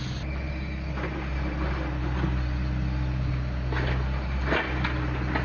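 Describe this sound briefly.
Diesel excavator engine running steadily, with a few sharp knocks and scrapes as the bucket digs into a pile of crushed stone.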